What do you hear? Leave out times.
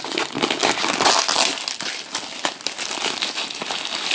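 Plastic shrink wrap being slit with scissors and peeled off a cardboard trading-card booster box.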